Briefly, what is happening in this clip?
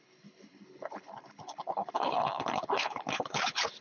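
Hands opening a Topps Supreme Football trading-card box.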